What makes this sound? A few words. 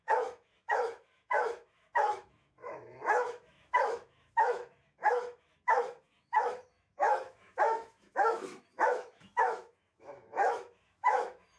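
dog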